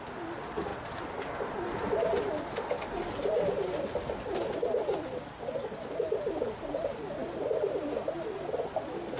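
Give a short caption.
Domestic pigeons cooing: low, bubbling coos in repeated bouts that come and go with short pauses.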